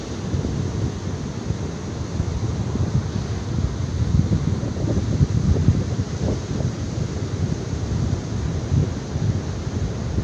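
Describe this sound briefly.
Rough sea surf breaking and washing up a sandy beach, with wind buffeting the microphone.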